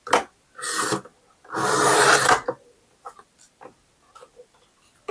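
Fiskars sliding paper trimmer cutting card stock: a click, then two passes of the blade carriage along the rail, a short rasp about a second in and a longer one that ends in a sharp click, followed by a few light taps and a click near the end.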